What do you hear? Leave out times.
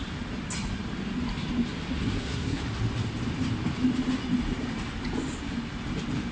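Express train passenger coaches rolling past as the train pulls out: a steady rumble of wheels on rail that grows a little louder, broken by a few sharp high clicks.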